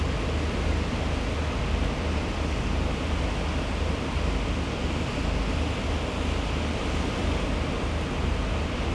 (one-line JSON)
{"title": "Henrietta St, Whitby, UK - under the east cliff ... incoming tide ...", "date": "2019-05-17 11:10:00", "description": "under the east cliff ... incoming tide ... lavalier mics clipped to bag ... bird calls from ... fulmar ... herring gull ... rock pipit ... the school party wander back ... all sorts of background noise ...", "latitude": "54.49", "longitude": "-0.61", "altitude": "21", "timezone": "Europe/London"}